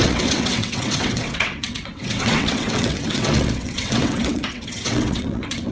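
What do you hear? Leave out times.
Homemade magnet-engine bicycle pedal-assist rig running, its chain drive and shafts giving a fast, steady mechanical clatter. The sound drops quieter.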